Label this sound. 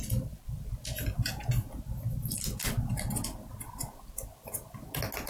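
trading cards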